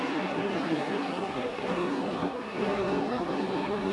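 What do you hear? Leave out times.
Mouth-blown propane blowpipe torch burning with a steady rushing noise. The flame is held on a strip of pure copper to anneal it, enveloping the metal in a reducing flame so it does not oxidize.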